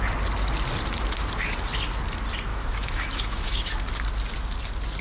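European starlings calling at a bird bath: a run of short, separate calls over a steady low rumble.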